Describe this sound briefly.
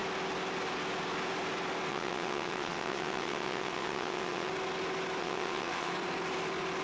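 Case IH Quadtrac 540 tractor's diesel engine running loud and steady close by, as the tractor backs away from the snow-pusher blade it has just unhooked.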